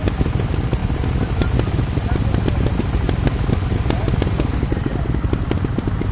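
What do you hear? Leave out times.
Trials motorcycle engine running steadily, heard close up from on the bike.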